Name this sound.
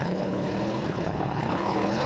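racing engine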